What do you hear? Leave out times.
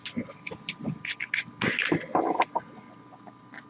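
Handling of a paint dropper bottle and brush on a painting desk.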